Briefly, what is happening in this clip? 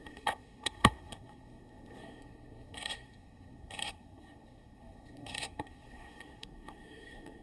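A few sharp clicks and knocks.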